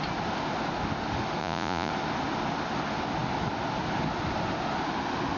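Steady, loud rushing noise with no distinct events, like wind or distant road traffic on the camcorder microphone.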